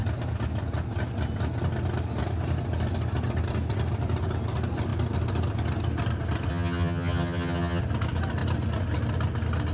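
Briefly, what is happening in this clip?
Drag race car engines running loud and steady at low revs.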